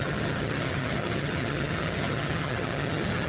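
Small sea waves breaking and washing up on a sandy shore: a steady, even wash of surf.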